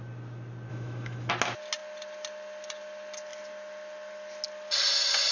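A few light metal clicks and taps as small steel pieces are handled on a wooden workbench, the sharpest pair about one and a half seconds in. About four and a half seconds in, a small propane forge starts up, its torch burning with a loud steady hiss.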